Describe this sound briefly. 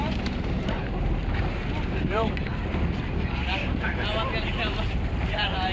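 An outrigger fishing boat's engine running with a steady low drone, wind buffeting the microphone and water washing against the hull.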